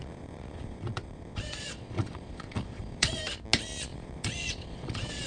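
Small servos of a Traxxas TRX-4 whirring in about six short bursts, as the remote diff-lock mechanism is shifted back and forth to check that it works with the case back on.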